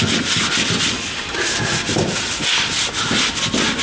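A sponge scrubbed back and forth over a rough block of stone in short, quick strokes, wetting it to bring out its colours and show up any cracks.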